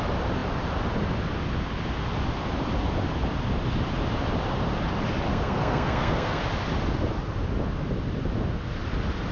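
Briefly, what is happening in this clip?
Atlantic Ocean surf.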